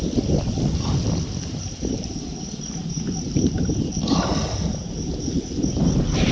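Insects chirring steadily in a high, pulsing band, over a low, irregular sloshing and rumble of water moving against a wading body close to the microphone. There are a couple of brief louder splashy spells, about four seconds in and near the end.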